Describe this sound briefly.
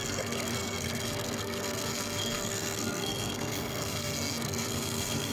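Engine of a camera-carrying RC helicopter running steadily on the ground, picked up close by its onboard camera; the pitch holds level throughout.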